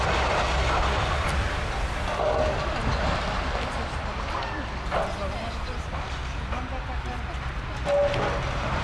an excavator demolishing an old building, knocking over the walls with its bucket and crushing the rubble with its tracks.